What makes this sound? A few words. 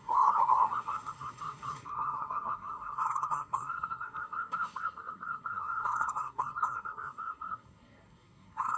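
zebra dove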